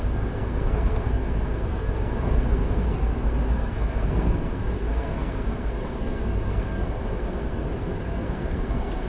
Soundscapes > Indoors
Train by night pt1 & pt2
Recorded on board the night Intercity train that was taking us from Milano Centrale station to Messina. Passengers are asleep in their bunks, the sounds of the train can be heard during a night-time journey. Recorded date: 15/06/2025 at 03:39 - 05:46 with: Zoom H1n with windscreen. Processing: no processing
freesound20, field-recording, night, indoor, ambience, train